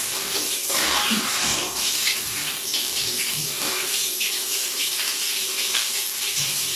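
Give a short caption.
Cold shower spray running steadily, water splashing onto a person's body and the shower tray in a small tiled cabin.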